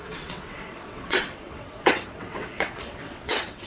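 Plastic toy shape pieces clacking against a shape-stacking peg board as a toddler handles them: four sharp clicks, spaced under a second apart, the last the loudest.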